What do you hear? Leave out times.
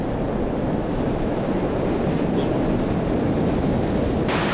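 Loud wind buffeting on the microphone over the rush of breaking surf.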